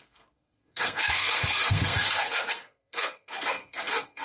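ATV engine being cranked on its electric starter without catching. After a couple of faint clicks comes one crank of about two seconds, then a string of short cranks about two a second.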